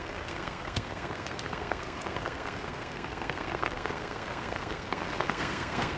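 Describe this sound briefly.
Heavy rain falling steadily, with a few louder single hits standing out from the hiss.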